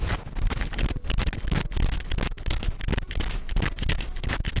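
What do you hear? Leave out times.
Wind buffeting the microphone: a loud, rumbling, crackling noise that clips near full level.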